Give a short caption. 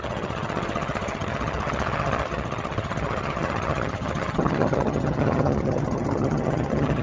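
Small wooden boat's engine running steadily with a fast, even pulsing.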